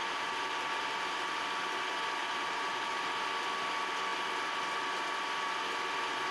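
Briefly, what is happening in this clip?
Farm tractor driving at steady road speed, heard from inside its cab: a constant engine drone under a steady high-pitched drivetrain whine that does not change throughout.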